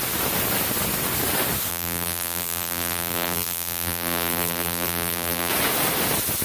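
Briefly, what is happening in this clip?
Compressed-air blow gun hissing steadily as it blows sanding dust off a car body panel, easing off briefly several times.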